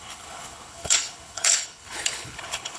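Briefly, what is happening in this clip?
Steel parts and hand tools clicking and clinking as a chain grinder is put back together on a steel workbench: scattered light taps and clicks.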